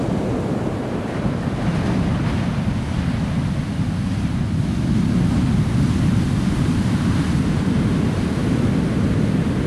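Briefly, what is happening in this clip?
Heavy Atlantic surf breaking and washing up a sandy beach: a continuous loud rush of white water that swells and eases as successive waves break.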